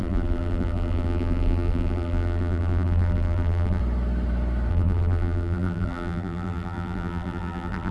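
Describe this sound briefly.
A motor vehicle's engine running steadily.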